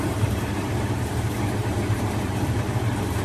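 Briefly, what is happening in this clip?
Bosch front-loading washing machine running with a steady low hum while its drum turns slowly and never rises to spin speed: the machine fails to spin.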